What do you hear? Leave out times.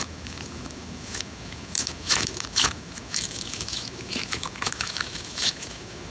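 Glossy slime being stretched, pulled apart and folded by hand, giving irregular sharp pops and crackles as air pockets break.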